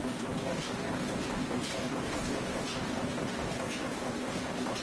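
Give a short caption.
Motor-driven sugarcane mill (trapiche) running with a steady engine drone as cane is fed through its rollers.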